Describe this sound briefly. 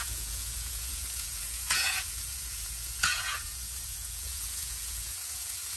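Noodles stir-frying on a large flat tawa: a steady sizzle.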